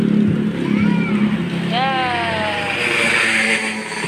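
Tap water running and splashing onto a plastic crate of toys, over a steady low motor hum, with a brief child's voice.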